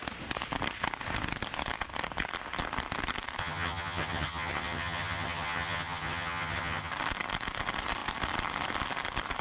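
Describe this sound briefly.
A homemade chain of small youth-firework crackling balls going off one after another.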